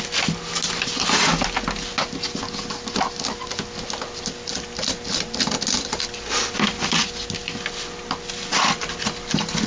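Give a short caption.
Irregular light metallic clicks, taps and scrapes as a screwdriver and fingers work on the cast top section of a Rochester B one-barrel carburetor during disassembly.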